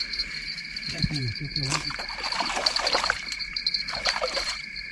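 Crickets chirping steadily in a continuous chorus. In the middle come a few seconds of noisy rustling and splashing at the water's edge as a fish is landed.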